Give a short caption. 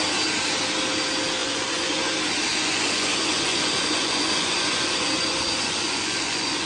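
Electric LED confetti blower machine running, its fan motor giving a steady rush of air with a thin high whine.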